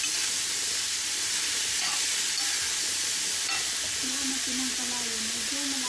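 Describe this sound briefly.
Mung bean sprouts, carrots and mushrooms sizzling steadily in a stainless steel frying pan while being stirred and tossed with a wooden spatula, which knocks sharply against the pan a few times.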